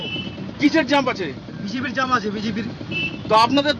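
Men talking in Bengali inside an ambulance's cab, over a steady low rumble from the vehicle.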